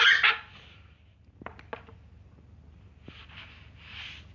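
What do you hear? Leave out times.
An African grey parrot moving about and pecking on a carpeted floor: quick beak taps and clicks, with light scratching and rustling.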